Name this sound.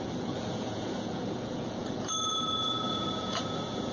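service bell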